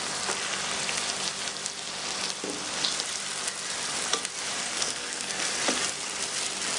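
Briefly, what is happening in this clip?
Raw boneless chicken pieces sizzling in hot oil and sautéed onions in a wok, the steady frying hiss broken by scattered pops and the scrape of a wooden spatula stirring them.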